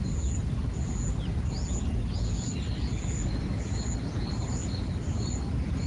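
Outdoor ambience: scattered bird chirps and a high, short call repeating evenly about every three quarters of a second, over a faint steady low background noise.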